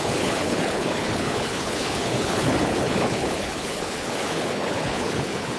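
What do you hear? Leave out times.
Ocean surf washing onto a beach.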